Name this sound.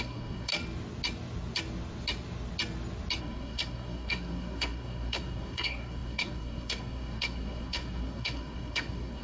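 ticking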